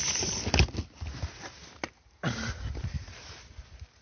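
Cardboard box being opened by hand. A high scraping hiss stops early, a knock comes about a second in, and then there is quieter rustling and scraping of the cardboard flaps.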